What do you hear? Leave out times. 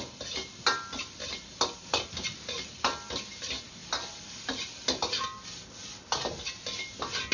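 Metal utensil clattering and scraping against a hot frying pan in rapid, ringing strokes while food is stir-fried over a steady sizzle.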